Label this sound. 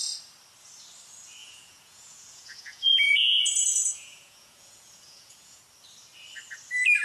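bird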